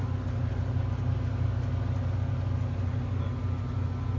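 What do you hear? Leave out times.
Stoelting F431 soft serve machine running with a steady mechanical hum from its refrigeration and beater motors.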